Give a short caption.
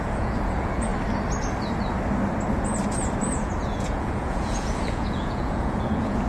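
Outdoor park ambience: a steady low rumble with small birds chirping in short, high, falling notes scattered throughout.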